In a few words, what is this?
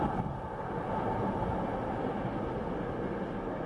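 freight train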